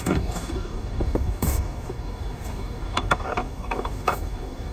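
Rag rustling and a series of short sharp clicks, most of them between about three and four and a half seconds in. This is the oil filter housing cap on a 3.6 L V6 being unscrewed by hand with gloved fingers and a rag.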